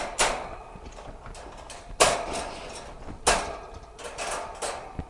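A handful of light, sharp knocks and clicks about a second apart, the two strongest near the middle, over a low background.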